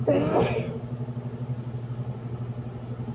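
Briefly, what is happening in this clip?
Steady low hum throughout.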